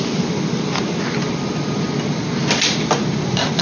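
A few short, sharp plastic-and-metal clicks and taps, the loudest near three seconds in, as a USB plug is fumbled into a port on the back of an iMac, over a steady low room hum.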